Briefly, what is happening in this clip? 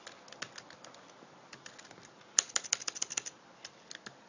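Typing on a computer keyboard.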